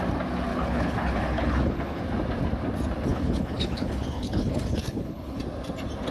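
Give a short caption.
Zoomlion ZD160S-3 crawler bulldozer at work: its diesel engine runs steadily under load while the steel tracks clank and rattle.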